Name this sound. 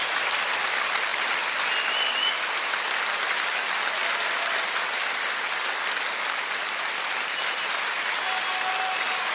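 audience applause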